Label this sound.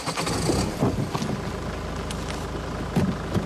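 car engine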